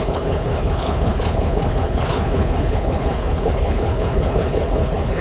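Diesel-electric locomotives idling: a steady, even low engine rumble, with a few faint clicks between about a half and two seconds in.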